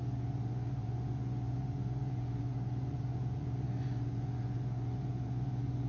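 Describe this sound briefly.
Steady low hum of a running machine, even in level and pitch.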